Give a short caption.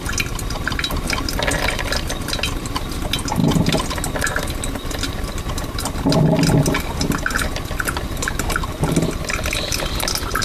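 Black & Decker drip coffee maker brewing: hot water sputtering and dripping into the glass carafe in a steady crackle.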